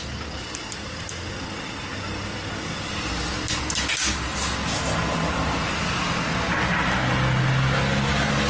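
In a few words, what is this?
repair tools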